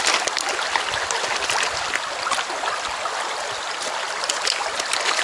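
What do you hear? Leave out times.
A shallow, fast river runs steadily over stones, with irregular clicks and rattles of pebbles on the gravel bank as a freshly caught grayling is handled on the stones.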